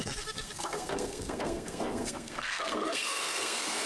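Goats bleating in short calls as they crowd a feed trough at feeding time, with a steady hiss coming in about two and a half seconds in.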